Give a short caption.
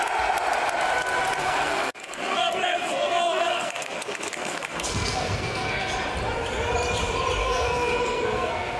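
Live basketball game sound in an indoor arena: the ball bouncing on the court amid players' and spectators' voices echoing in the hall.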